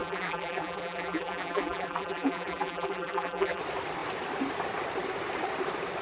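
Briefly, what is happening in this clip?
A river flowing steadily over rocks.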